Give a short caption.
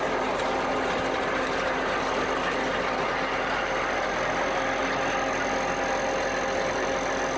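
Arts Way Model 425 grinder-mixer running, driven by a tractor: a steady, even mechanical hum of the engine and the turning machinery, with no change in speed.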